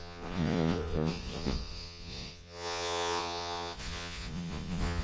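A man grunting and breathing heavily, with a long breathy exhale in the middle, as he drops into a chair worn out. A short low hum comes near the end.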